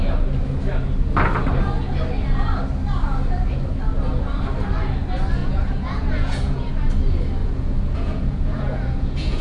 In the fast-food restaurant, McDonald's
Taipei City, Taiwan, 2 June